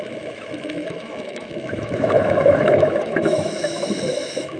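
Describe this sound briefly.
Scuba diver breathing through a regulator underwater.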